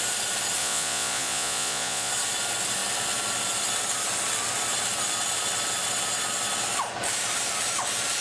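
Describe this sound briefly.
Die grinder with a rotary burr cutting metal inside a cylinder head's exhaust port, running steadily with a high whine over a hiss. It is rough-shaping the roof and sides of the port.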